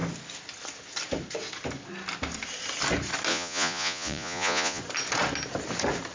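Irregular knocks, clicks and rattles of a door being handled and opened, mixed with handling noise.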